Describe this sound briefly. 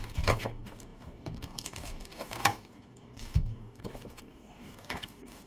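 A cardboard trading-card hobby box being opened and its foil packs taken out and stacked on a table: a run of rustles and knocks.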